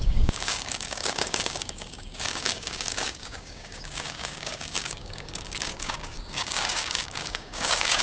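Aluminium foil crinkling and rustling as a foil-wrapped parcel is peeled open by hand, with a louder burst of rustling near the end. A low rumble stops about half a second in.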